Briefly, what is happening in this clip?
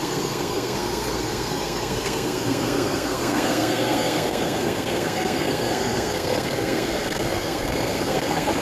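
Two handheld gas jet torches burning steadily as they heat a titanium knife scale, a continuous rushing hiss, with a few light metal clinks from the scale and tools.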